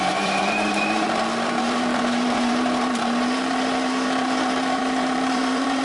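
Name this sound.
mixer grinder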